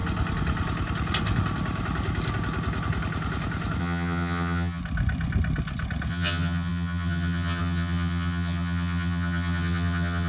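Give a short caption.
Single-cylinder diesel engine of a two-wheel walking tractor running steadily under load while pulling a disc plough.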